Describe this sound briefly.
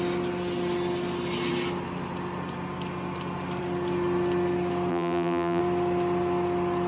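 Circle sawmill running: a steady drone from the mill's power unit and spinning blade.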